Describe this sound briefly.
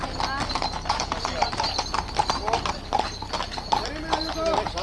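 Hooves of a group of walking horses clip-clopping on a paved road, the irregular hoofbeats growing denser and louder.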